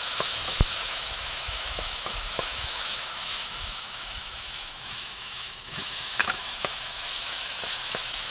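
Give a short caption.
Kidney and liver sizzling in a pan over a charcoal jiko, a steady hiss with a few light knocks of stirring.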